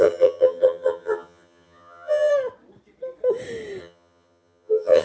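Tabby cat calling in a run of quick, stuttering cries. A longer call comes about two seconds in and a falling, breathy cry a second later. Another run of quick cries starts near the end.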